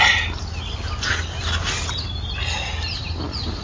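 Small birds chirping in the background, a run of short falling chirps in the second half, over a steady low rumble. There is a brief rustling noise at the very start.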